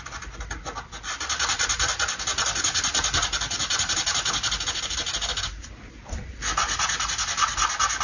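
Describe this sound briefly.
Sharpie permanent marker scribbling rapidly back and forth on paper, filling in a solid black area. It makes a fast, scratchy rasp in stretches.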